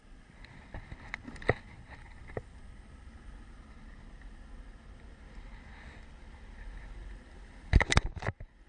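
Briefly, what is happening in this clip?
Bass boat's outboard motor running at low speed under way, a steady low rumble with water and hull noise.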